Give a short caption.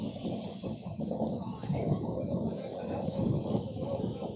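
A train running, heard from inside a passenger carriage: a steady heavy noise with a fast irregular rattle.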